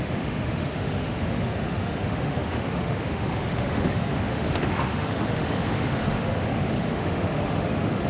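Steady rush of river water spilling over a low weir and running through rocky shallows.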